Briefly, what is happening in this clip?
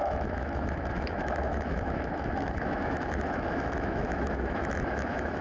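Mountain bike rolling steadily over a gravel path, its tyres crunching with many small ticks and rattles, under a constant wind rumble on the microphone.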